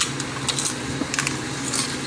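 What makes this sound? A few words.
paper bag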